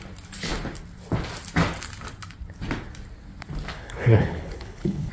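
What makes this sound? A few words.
footsteps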